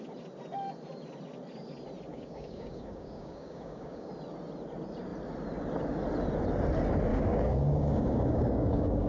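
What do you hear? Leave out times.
Small birds chirping, a repeated short falling call.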